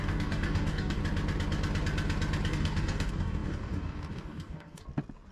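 RazorBack ride-on mower engine running steadily just after starting on its recharged battery, then switched off about three and a half seconds in and running down, followed by a sharp click.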